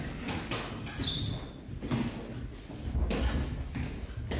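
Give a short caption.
Boxing sparring: gloved punches landing as irregular sharp thuds and slaps, with a few short high squeaks of shoes on the ring canvas.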